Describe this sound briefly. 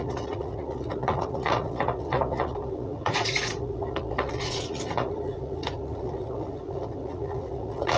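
Kitchen handling of a small plastic container: a string of light clicks and taps.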